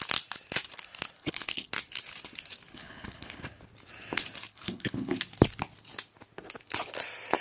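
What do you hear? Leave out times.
Plastic wrapping on a Captivz toy egg crinkling and tearing as it is peeled off and the egg is worked open by hand: a continuous run of irregular crackles and sharp clicks.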